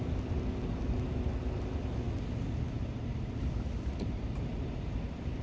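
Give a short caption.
Steady low outdoor rumble with a constant hum.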